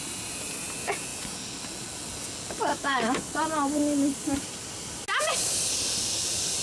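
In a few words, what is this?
voice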